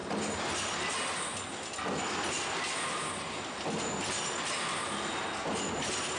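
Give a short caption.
Cold forging machine running, heading steel wire into shear stud blanks: a loud, continuous metallic clatter.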